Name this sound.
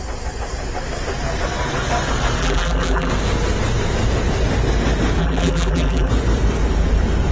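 steam whistle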